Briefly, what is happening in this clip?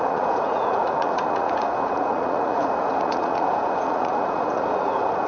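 Red-bellied woodpecker pecking at seed in a hollow stump: scattered sharp taps over a steady rushing background noise, with a few short high chirps from small birds.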